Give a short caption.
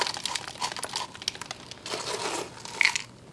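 Crunching and rustling of a chunky perlite-and-bark potting mix and a clear plastic nursery pot being handled. It comes in irregular bunches of scrapes and small clicks, with short pauses between.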